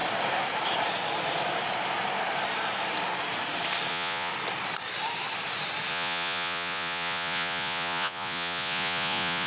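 Insects chirping: a short high chirp repeating about once a second over a steady hiss, with two sharp clicks, about four and a half and seven and a half seconds in, that stand out as the loudest sounds.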